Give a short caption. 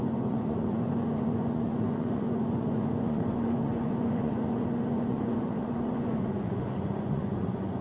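Truck engine and road noise heard from inside the cab while cruising on the highway.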